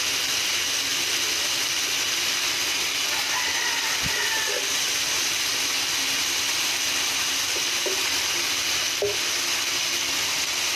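Ground pork sizzling steadily in oil in a frying pan, an even hiss, with a few light clicks in the second half.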